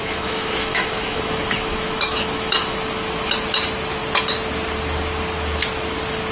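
Metal fork and spoon clinking and scraping against a ceramic plate while scooping fried noodles: about eight sharp clinks spread over several seconds, over a steady faint hum.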